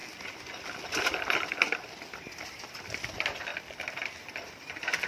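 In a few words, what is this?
birds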